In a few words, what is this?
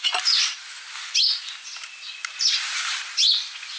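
bird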